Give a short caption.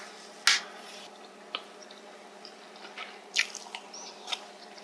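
Close-miked chewing of spicy stir-fried pork cartilage (odolppyeo), with irregular crunches as the gristle is bitten through.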